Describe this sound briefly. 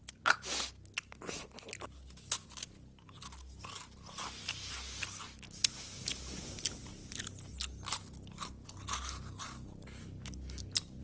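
Eating sounds: crunching and chewing, made of many sharp clicks and crackles.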